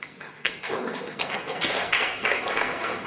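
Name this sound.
applause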